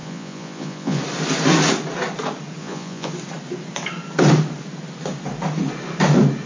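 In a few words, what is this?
box opening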